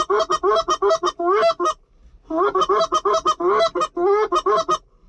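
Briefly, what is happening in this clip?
Goose calls blown by hunters.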